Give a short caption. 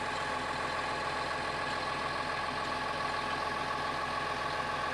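Diesel engine of a tracked forestry harvester running steadily at idle, an even, unchanging drone with a high steady whine over it.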